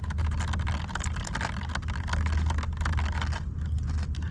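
Food crackling and spitting in a frying pan on a portable gas stove: a dense, continuous patter of tiny pops over a steady low hum.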